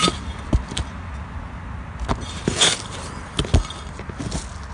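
A few scattered sharp clicks and knocks, the loudest about three-quarters of the way through, from hands handling a staked dog-proof raccoon trap in crusty snow.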